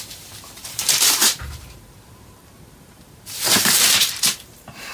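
A cat chewing and clawing at a corrugated cardboard scratching pad, making scratchy, tearing rustles in a few bursts: one about a second in, a louder one around four seconds in, and a quick run of small clicks near the end.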